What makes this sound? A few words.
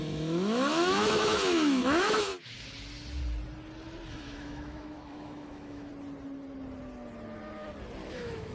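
motorcycle exhaust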